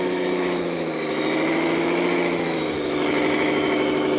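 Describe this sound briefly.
RC scale model trucks driving through flood water, their motors and engine sound rising and falling in pitch.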